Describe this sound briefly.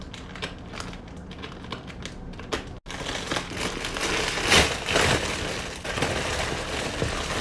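Glossy plastic wrapper of a chocolate Easter egg being pulled at and crumpled by hand.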